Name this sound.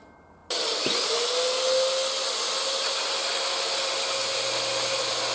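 bandsaw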